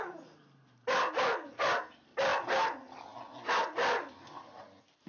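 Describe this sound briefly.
Clumber spaniels barking during rough play.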